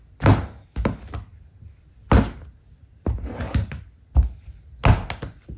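Nude stiletto heel sandals stomping Play-Doh on a wooden floor: about a dozen uneven thuds and heel taps. The heaviest come about half a second in, midway, and about five seconds in.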